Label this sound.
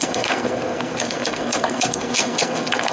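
pliers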